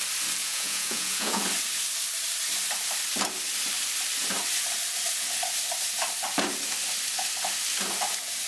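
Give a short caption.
Sausage and vegetables sizzling steadily in a hot frying pan.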